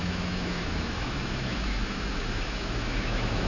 馬武督, Mawudu, Guanxi Township - Evening in the mountains
Evening in the mountains, Cicadas and birds
Hsinchu County, Taiwan, August 2017